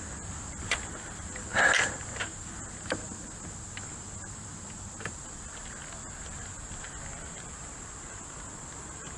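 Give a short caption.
Steady high-pitched drone of insects, with scattered sharp clicks and knocks.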